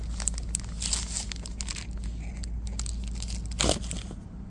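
Plastic packaging on packs of colored pencils crinkling and crackling as they are handled close to the microphone, with a louder rustle a little before four seconds in.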